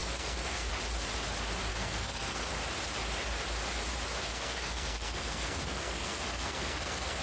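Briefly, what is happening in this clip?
Heavy rain falling into an open courtyard, with water pouring off the roof edge and splashing onto the tiled floor: a steady, dense hiss.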